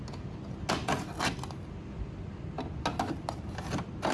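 Plastic dust-collection tray of a banknote sorter being handled and slid into the base of the machine: a series of light plastic clicks and knocks, the loudest about half a second in and near the end.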